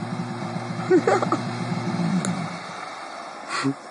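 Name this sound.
jet ski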